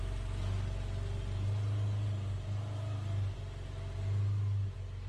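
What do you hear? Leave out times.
Cold start of a 2015 Porsche 911 Carrera 4S (991.1) 3.8-litre naturally aspirated flat-six: after a few quiet clicks.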